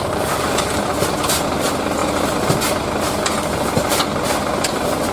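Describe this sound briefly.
Dump truck's diesel engine idling steadily, with the scrape and chop of shovels working into packed wet sand on its bed.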